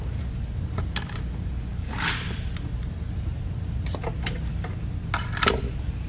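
Scattered light clicks and taps of small parts and tools being handled on a workbench, with a brief rustle about two seconds in and a short rattle, the loudest sound, near the end, over a steady low hum.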